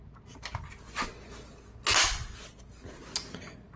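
Handling sounds from a 1:18 diecast Ferrari SF90 Spider model: a few light plastic-and-metal clicks, and one louder sharp snap about two seconds in, like a part of the model being pushed shut.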